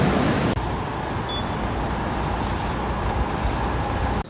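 Waves breaking on a rocky shore, cut off abruptly under a second in by a steady low rumble of road traffic, which itself cuts off near the end to a much quieter background.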